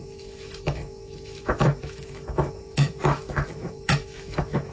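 Boiled sweet potato being mashed on a plate with the bottom of a drinking glass: a string of short, dull knocks, about two a second and unevenly spaced, as the glass is pressed and tapped down through the soft potato onto the plate.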